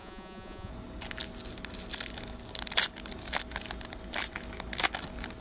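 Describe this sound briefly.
Foil wrapper of a Panini Revolution trading card pack crinkling and tearing open in the hands.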